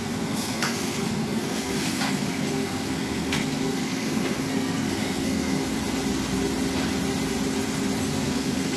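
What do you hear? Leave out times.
Chilli chicken sizzling as it is stir-fried in a wok over a gas flame, over a steady low hum.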